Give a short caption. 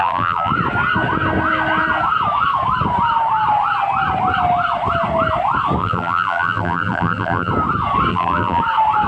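Fire engine sirens heard from inside the cab while responding.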